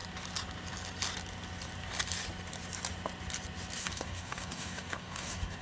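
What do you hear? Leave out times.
A sheet of origami paper being folded, pinched and creased by hand along its pleats: faint, irregular crackles and rustles of the paper.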